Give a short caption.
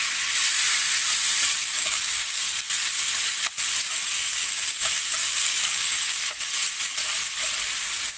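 Minced beef and onion frying with a steady sizzle while a utensil stirs and breaks up the mince so it isn't lumpy. Occasional sharp clicks come from the utensil against the pan.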